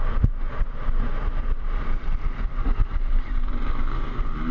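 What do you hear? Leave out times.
Off-road dirt bike engine revving hard and falling away again and again as the rider throttles through the gears over rough ground, with a steady low wind rumble on the microphone.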